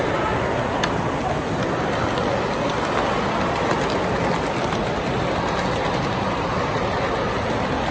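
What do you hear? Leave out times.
S gauge model trains running on a show layout: a steady rumble of wheels on the track under the constant murmur of a crowded exhibition hall.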